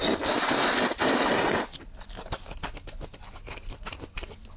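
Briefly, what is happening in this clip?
Close-up eating sounds from a bowl of spicy noodle soup.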